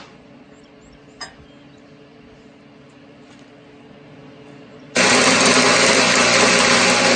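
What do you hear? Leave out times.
Stick arc welder laying weld beads on a steel tractor back blade.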